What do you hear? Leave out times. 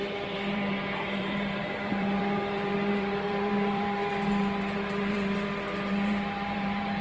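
Steady electrical hum made of several fixed tones over an even fan-like hiss, with a couple of brief clicks.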